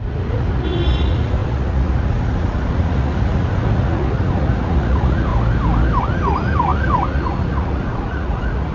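A siren going in fast rising-and-falling sweeps, about four a second, over a steady low traffic rumble. The rumble comes in after a brief silence, and the siren starts about halfway through.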